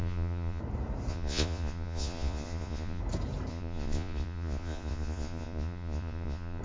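Low, steady rumble of a car driving slowly, heard from inside the cabin, with a couple of sharp clicks, one about one and a half seconds in and one near the end.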